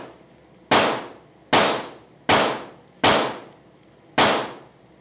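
A string of six gunshots from another shooter on the firing line, about one a second, each sharp crack followed by a short echo.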